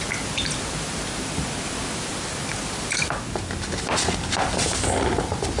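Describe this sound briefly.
Bread flour being poured into a stainless steel mixing bowl: a few light knocks and ticks.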